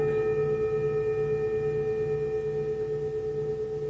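A struck metal sound-healing tone ringing on as one steady, clear pitch with fainter higher overtones, slowly fading with a gentle wavering pulse.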